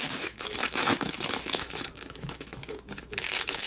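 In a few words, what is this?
card pack wrapper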